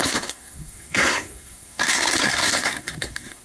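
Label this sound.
plastic bag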